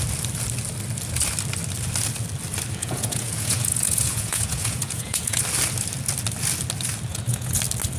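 Twig fire crackling in a mud hearth under a cooking pot, with three sharp pops in the second half.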